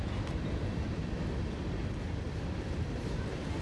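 Freight cars rolling past on the rails: a steady, loud low rumble of steel wheels on track.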